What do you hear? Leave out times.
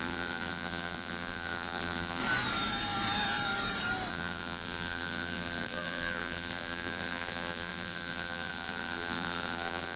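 Blade mCP X micro electric RC helicopter with performance rotor blades flying.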